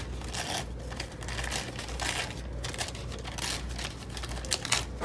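Tissue paper crinkling and rustling in irregular bursts as it is handled and pressed onto the page.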